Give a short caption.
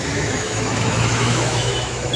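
Road traffic heard from a moving two-wheeler.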